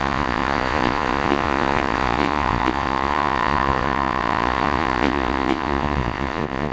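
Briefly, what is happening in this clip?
Diesel multiple-unit trains running through the station: a steady engine drone and wheel-on-rail noise, with scattered sharp clicks from the wheels over rail joints.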